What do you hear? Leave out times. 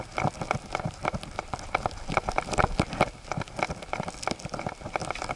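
Continuous rapid rattling and pattering from a camera strapped to a walking Siberian husky's harness, the mount jostled with every stride and paws stepping on a dirt forest path.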